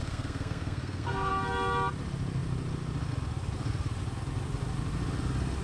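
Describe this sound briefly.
Royal Enfield single-cylinder motorcycle engine running low and steady in slow traffic.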